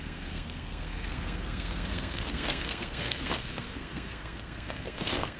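Soft rustling and crackling of forest-floor plants and moss being brushed aside, over a low steady rumble on the phone microphone; a few louder rustles come about two and a half seconds in and again near the end.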